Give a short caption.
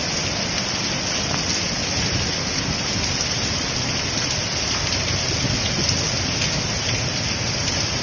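Steady rain falling on a flat concrete rooftop, a constant even hiss with no breaks.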